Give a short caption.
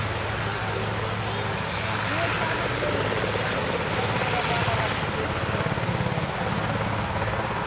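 Helicopter running with a steady low hum of engine and rotor, with people talking over it.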